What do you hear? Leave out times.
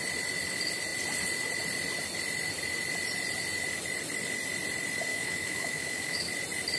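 Steady chorus of insects, a continuous high trill with a fainter, higher trill coming and going over it and a few short chirps.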